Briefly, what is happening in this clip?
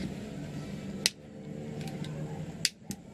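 Scattered sharp clicks and knocks of a hard plastic drone battery case being pried open by hand against a table.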